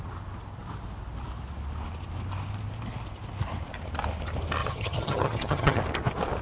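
Hoofbeats of a ridden horse on the arena surface, faint at first and growing louder from about three and a half seconds in as the horse passes close by.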